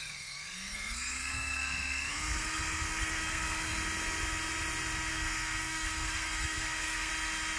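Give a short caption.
Cordless drill boring a hole through a motorcycle helmet's shell.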